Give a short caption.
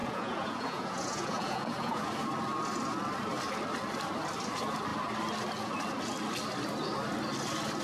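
Steady outdoor background noise with faint high chirps. A few sharp crackles of dry leaves come as the monkeys shift on the leaf litter.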